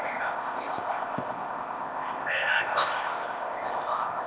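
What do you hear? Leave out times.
Men's voices talking indistinctly on and off.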